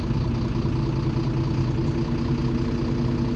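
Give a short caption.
Mercedes-Benz OM 926 LA inline-six diesel of a MAZ 203 city bus, heard inside the passenger cabin.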